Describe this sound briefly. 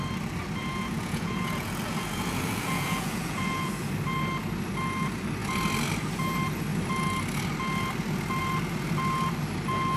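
A vehicle reversing alarm beeping in a steady, even rhythm.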